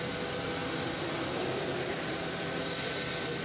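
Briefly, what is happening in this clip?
CNC machining center milling aluminum.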